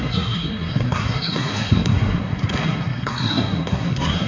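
Badminton doubles play: sharp clicks of rackets hitting the shuttlecock and quick footfalls on a wooden gym floor. Sneakers give several short, high squeaks on the boards.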